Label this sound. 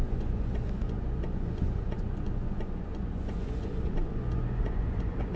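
car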